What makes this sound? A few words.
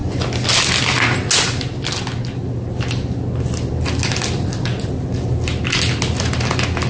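piping bag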